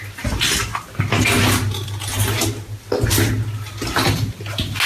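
Footsteps splashing through shallow water on the floor of a rock mine tunnel, a little more than one step a second.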